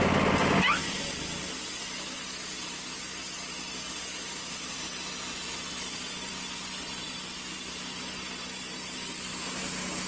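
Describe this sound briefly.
Wood-Mizer LT40 band sawmill's engine idling steadily.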